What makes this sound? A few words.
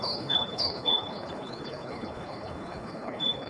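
bird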